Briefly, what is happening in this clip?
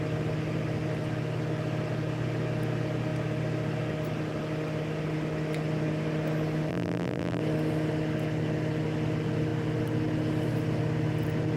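Steady hum of a small motor, holding one even pitch with a few faint ticks over it.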